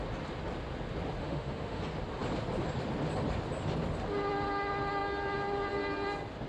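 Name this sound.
train horn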